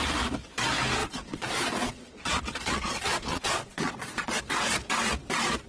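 Ice scraper scraping packed snow and ice off a car windshield, heard from inside the car: a run of quick, rough strokes against the glass, irregular, about one or two a second.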